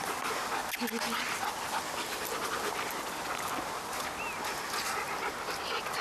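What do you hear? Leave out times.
German Shepherd dogs panting.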